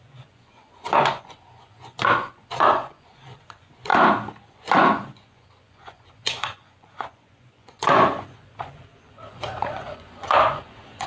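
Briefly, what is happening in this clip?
Kitchen knife paring the hard rind off a pumpkin against a wooden cutting board.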